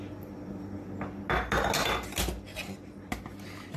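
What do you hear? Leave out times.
Kitchen utensils clattering against a plastic mixing bowl.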